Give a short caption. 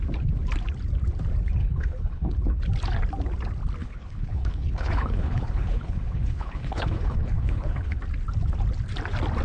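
Water splashing and lapping against the hull of a canoe under way on a choppy lake, with irregular splashes throughout. Heavy wind rumble on the microphone runs underneath.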